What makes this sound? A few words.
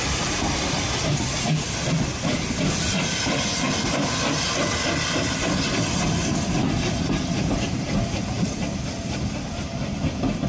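steam locomotive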